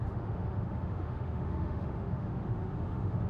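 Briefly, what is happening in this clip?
Steady low rumble of tyre and engine noise inside a moving car's cabin.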